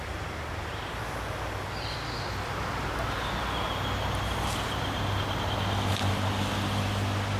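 A vehicle engine running steadily at low speed, its hum firming up a little about five and a half seconds in. A bird chirps briefly and gives a thin whistle in the middle, and there is a sharp click about six seconds in.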